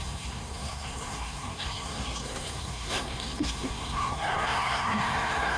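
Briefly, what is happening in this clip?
A rooster crowing.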